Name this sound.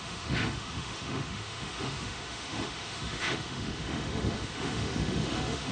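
steam locomotive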